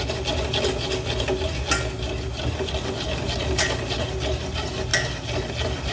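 Stainless steel wire whisk stirring warm condensed milk in a stainless steel pot, a steady scraping and swishing. It is broken by a few sharp clinks of the whisk against the pot, the loudest near the end.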